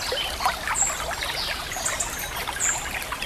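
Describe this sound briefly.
Running water trickling steadily.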